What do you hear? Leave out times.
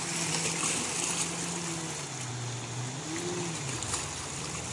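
Jet ski engine droning across the water.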